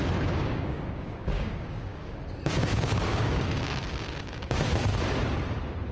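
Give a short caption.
Aerial firework shells bursting overhead.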